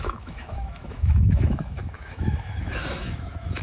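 A horse eating apple pieces from a steel bowl held to its muzzle, with scattered clicks and one loud, low, muffled thump about one and a half seconds in.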